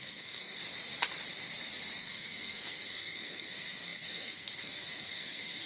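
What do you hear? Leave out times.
Steady, high-pitched drone of insects.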